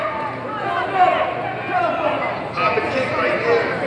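Indistinct voices talking over one another, echoing in a large gym.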